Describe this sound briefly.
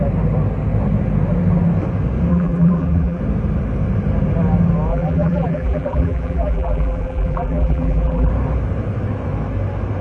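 Steady engine and road drone heard from inside the cabin of a moving passenger van.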